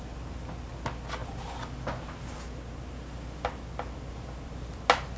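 A sharp kitchen knife cutting down through layered yeast dough, its blade tapping the baking sheet underneath: a handful of light, scattered clicks, the sharpest one near the end.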